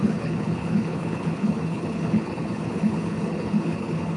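Cabin noise inside a Cessna Citation X taxiing with its Rolls-Royce AE3007 turbofans at idle: a steady hum with a low throb that pulses about every 0.7 seconds.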